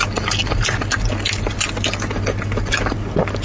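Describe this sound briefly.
Close-up eating sounds: wet biting and chewing, with many short, irregular mouth clicks and smacks.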